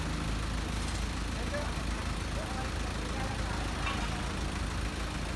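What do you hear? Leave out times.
Steady low hum of an idling vehicle engine.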